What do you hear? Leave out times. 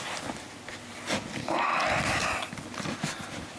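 Handling noises from a large cardboard toy box being moved and rubbed.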